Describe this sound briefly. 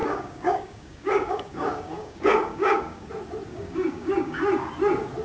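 Several Presa Canario dogs in a kennel barking together, a dense run of overlapping barks with short lulls.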